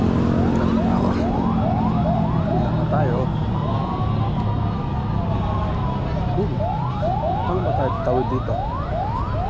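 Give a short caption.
Heavy city road traffic: trucks, buses and cars passing, with a low engine hum and tyre noise.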